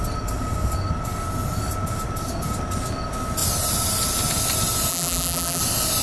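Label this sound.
spray paint can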